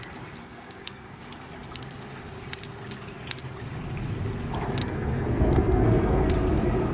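Small sharp clicks of pearls knocking together as they are picked one by one from a river clam and dropped into a palm, about one click a second. A low rumble swells up in the second half and becomes the loudest sound.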